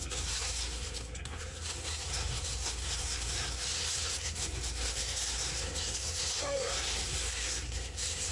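Aluminium foil crinkling and crackling as it is peeled back off a foil roasting pan, loudest about halfway through.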